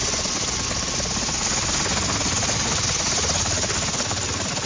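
Low-flying UH-60 Black Hawk military helicopters passing, the rotors chopping rapidly and steadily.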